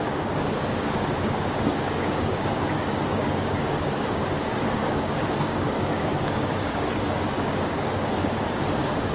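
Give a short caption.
Creek rapids pouring over a low rock ledge: a steady, unbroken rush of whitewater.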